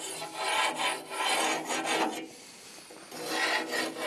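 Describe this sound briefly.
A small hand scraper rasps up and down inside the heat exchanger of a Central Boiler Classic Edge 350 outdoor wood boiler, scraping buildup off its walls. The scraping comes in runs of strokes broken by short pauses.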